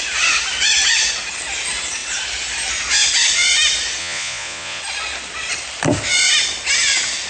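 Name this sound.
bird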